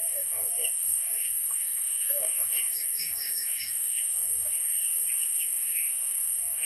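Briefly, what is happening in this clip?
Small birds chirping and calling over and over, short notes scattered throughout, over a steady high-pitched hiss.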